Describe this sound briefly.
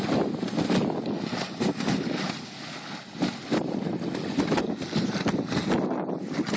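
Outboard motor of a Ranger Banshee Extreme flats boat running at speed, heard through heavy wind buffeting on the microphone.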